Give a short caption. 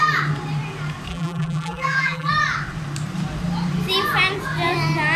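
Young children's voices in three short bouts of high-pitched vocalising, over a steady low hum.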